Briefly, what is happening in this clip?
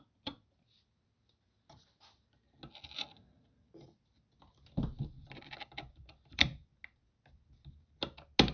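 Hand work with tools and small hard parts: irregular clicks, taps and clinks in clusters separated by short pauses.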